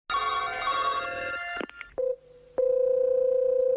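Telephone call sounds: first a brief burst of bright ringing tones, then a click and a ringback tone, a steady single-pitched beep about a second and a half long, as the outgoing call rings before it is answered.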